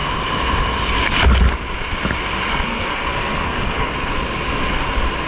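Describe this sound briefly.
Big-water whitewater rapids rushing loudly around a kayak, heard up close from a helmet camera, with sudden splashes as waves break over the boat and the paddle several times.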